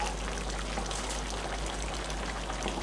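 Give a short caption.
Pan of pork afritada in tomato sauce sizzling with a steady hiss while chopped bell peppers are scraped off a plate into it with a wooden spoon. Scattered sharp clicks of the spoon on the plate and the peppers dropping in.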